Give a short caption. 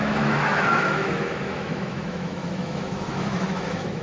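Vehicle engine running steadily, heard from inside the cab while driving on a wet road, with tyre hiss.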